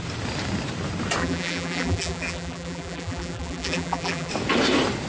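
A few faint sharp clicks from small 3D-printed PLA plastic parts and flush cutters being handled, with a short scuffing rustle of the plastic parts just before the end.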